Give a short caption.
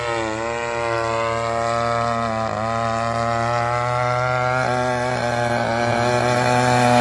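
Radio-controlled aerobatic model airplane's motor and propeller running overhead, the pitch rising and falling with throttle and manoeuvres.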